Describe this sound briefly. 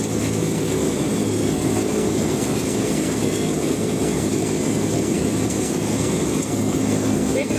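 Combine harvester running steadily as its unloading auger pours grain into a tractor trolley, an even machine drone throughout.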